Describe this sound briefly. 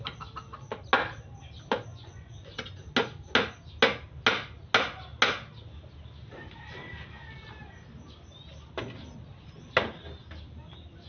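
A hand tool striking a bamboo pole.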